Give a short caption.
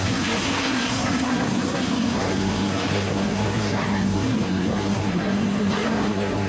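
Long-reach demolition excavator running with a steady engine drone while its grab tears into a brick building, with a couple of bursts of crunching, falling debris.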